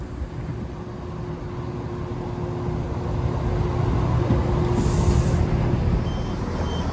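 Class 171 Turbostar diesel multiple unit pulling into the platform, its engines and wheels growing louder as it draws alongside and slows, with a short hiss of air about five seconds in. Near the end a regular high beeping starts, the train's door warning as it comes to a stand.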